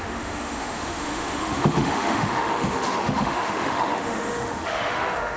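Articulated tram running past on street track, its wheels knocking several times over rail joints from about one and a half seconds in over a steady rolling rumble. The sound changes abruptly near the end.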